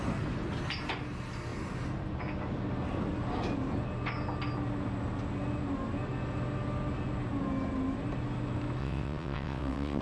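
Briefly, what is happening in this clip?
Liebherr R976 crawler excavator's diesel engine running steadily under hydraulic load as the boom and bucket work in a trench.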